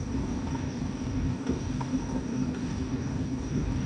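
Steady low rumble of a lit gas cooker burner heating a flat griddle plate, with a few faint taps as wooden kebab skewers are laid down on the plate.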